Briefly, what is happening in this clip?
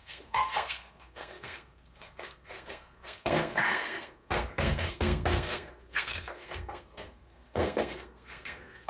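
Gloved hands forcing the last tight section of a bicycle tyre bead over the rim by hand: rubber rubbing and scraping on the rim, with scattered clicks.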